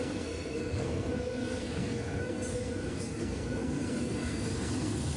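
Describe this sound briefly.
Union Pacific freight train of autorack cars rolling past: a continuous rumble and clatter of steel wheels on the rails, with a thin steady high-pitched tone running through it.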